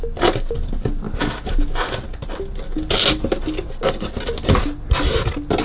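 Cardboard toy box being opened by hand: flaps and lid scraping and rustling against each other, with a sharp knock of cardboard about four and a half seconds in.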